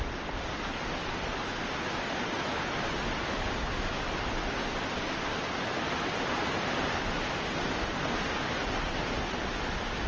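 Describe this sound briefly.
Whitewater of the Merced River rushing at Nevada Fall and through the granite cascades at its top: a steady, loud rush of water.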